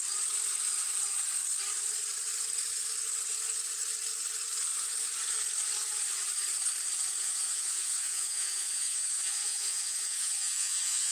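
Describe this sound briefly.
Small handheld electric grinder running steadily with an abrasive disc worked against a tubular metal luggage rack, taking off rust. A steady motor whine, its pitch wavering slightly as the disc bears on the metal, over a constant hiss of grinding.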